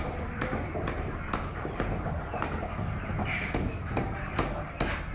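Meat cleaver chopping raw chicken on a wooden chopping block: a steady run of sharp chops, about two a second, over a low background hum.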